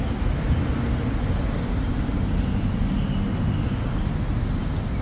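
Steady low rumble of road traffic passing on a city street.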